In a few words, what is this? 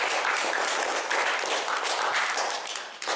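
applause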